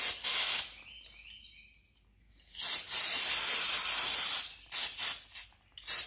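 Aerosol can of carb cleaner spraying in spurts: two short hisses at the start, a pause, then a long spray of nearly two seconds followed by several short bursts.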